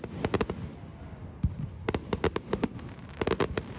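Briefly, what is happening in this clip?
Aerial fireworks going off in a fast, near-continuous barrage of bangs and crackles.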